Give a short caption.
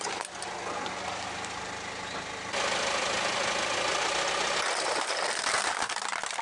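Car engine idling as a tyre rolls slowly over plastic toys on gritty concrete, with clusters of sharp cracks and crunches as the plastic breaks. The background changes abruptly several times.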